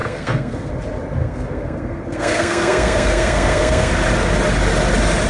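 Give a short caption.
Bühler flour bag-filling machine and bag conveyor running: loud steady machine noise that switches between long spells of hissing and spells of low rumbling as sacks are filled, with a few sharp clanks.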